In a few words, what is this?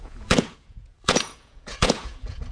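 pistol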